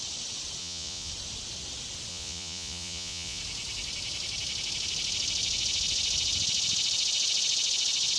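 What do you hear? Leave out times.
Male cicada singing.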